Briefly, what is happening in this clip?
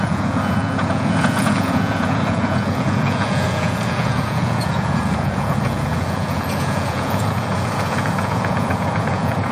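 Heavy earthmoving machines, Komatsu D85 and D155 dozers and Caterpillar 657 scrapers, working with their diesel engines running steadily.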